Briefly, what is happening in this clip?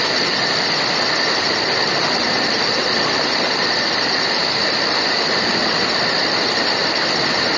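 Crickets chirping in a steady night chorus, with a fast, even pulse running throughout.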